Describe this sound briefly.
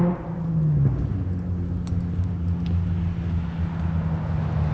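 Street traffic.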